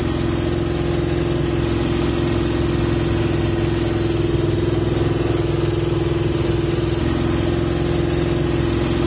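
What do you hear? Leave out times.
A Club Car utility cart's modified internal combustion engine running on hydrogen, a steady engine hum as the cart drives.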